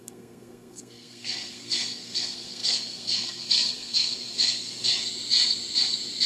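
Sound decoder of a Märklin 39640 BR 64 model steam locomotive playing steam chuffs through its small speaker. The chuffs start about a second in and keep a steady beat of a little over two a second.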